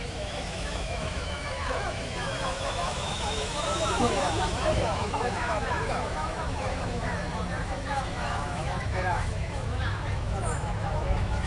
Shilin, Taipei - Traditional markets
walking in the Traditional markets, Rode NT4+Zoom H4n